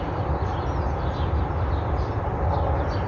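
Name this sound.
bird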